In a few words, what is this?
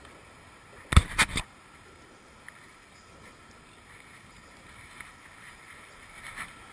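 handling noise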